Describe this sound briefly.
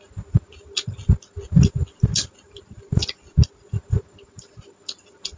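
Close-miked eating.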